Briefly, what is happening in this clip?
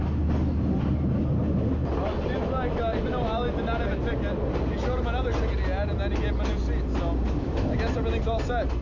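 Sri Lanka Railways S14 diesel multiple unit under way, heard from an open carriage doorway: a steady low rumble with the clickety-clack of wheels over rail joints running on throughout.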